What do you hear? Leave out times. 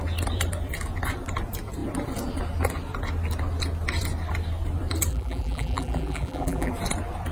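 A baby macaque chewing and biting strawberries: irregular small clicks and smacks of eating, over a steady low hum.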